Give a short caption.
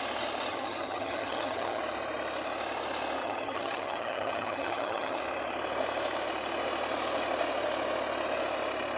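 Swaraj 960 FE tractor's three-cylinder diesel engine running under load as it drives a rear-mounted rotavator through grass and soil.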